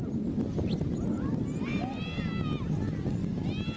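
Outdoor ambience dominated by a steady low rumble, typical of wind buffeting a camcorder microphone, with the indistinct voices of a crowd. About two seconds in a call rises and falls in pitch for under a second, and another begins just before the end.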